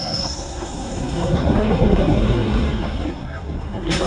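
Wind rumbling on the microphone of a camera mounted on an amusement tower ride, over a steady noise with faint voices in it.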